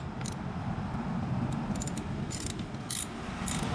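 Socket ratchet clicking in short, uneven runs as it is worked back and forth on a motorcycle's spin-on oil filter, snugging the filter down.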